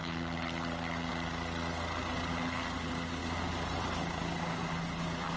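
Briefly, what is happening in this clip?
Helicopter's rotor and turbine engine running loudly and steadily as it descends and lands on a dirt helipad, the rotor still turning after touchdown.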